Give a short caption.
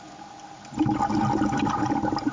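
Underwater sound with a faint steady hum.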